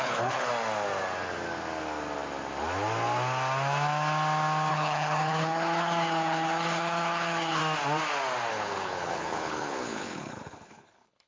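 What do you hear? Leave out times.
Stihl MS170 chainsaw, a small two-stroke, carving into a wooden post: the engine revs up under the cut and drops back to idle several times.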